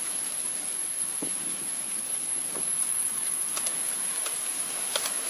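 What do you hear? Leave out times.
A wooden hand float scraping and tapping wet cement in short, irregular strokes as it smooths a pool wall, over a steady high-pitched whine.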